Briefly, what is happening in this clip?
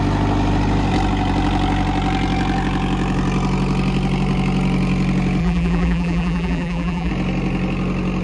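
Farm tractor's diesel engine running steadily under load, driving a PTO-powered super seeder as its rotary tiller works the soil.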